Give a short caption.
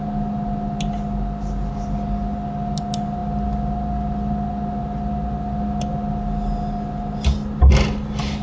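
Scattered computer mouse clicks and keyboard key presses over a steady electrical hum.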